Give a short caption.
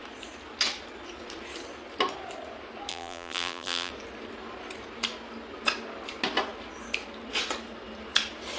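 Close-up eating sounds while a fish head from fish head curry is pulled apart by hand and chewed and sucked.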